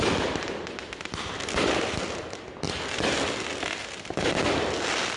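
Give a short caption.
Ground-launched consumer fireworks firing in a rapid barrage.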